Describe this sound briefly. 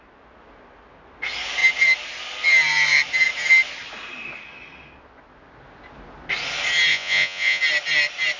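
An angle grinder cutting steel in three separate bursts, each trailing off as the disc spins down.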